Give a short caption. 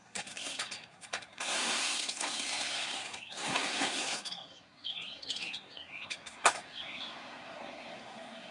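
Outdoor ambience.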